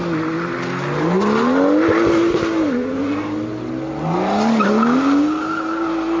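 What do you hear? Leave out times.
Nissan GT-R's twin-turbo V6 revving with sharp exhaust crackles and pops.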